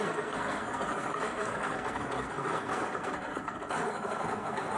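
Heavy-duty 38 mm pillar drilling machine running, its spindle turning a large twist drill, with a steady, dense mechanical noise. A sharp knock comes about four seconds in.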